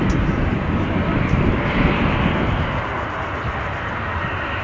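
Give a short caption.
Airbus A350-900 airliner with Rolls-Royce Trent XWB engines coming in to land: a steady jet rush.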